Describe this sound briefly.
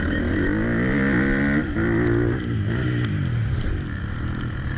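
Dirt bike engine revving hard, its pitch climbing again and again as it accelerates and shifts up through the gears.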